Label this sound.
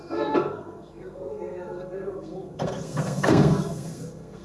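clunk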